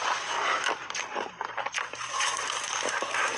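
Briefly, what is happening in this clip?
Crunching of refrozen pink shaved ice chewed in big mouthfuls, with a metal spoon scraping through the ice: a dense, continuous run of crisp crackles and crunches.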